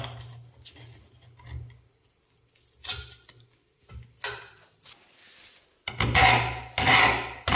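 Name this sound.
file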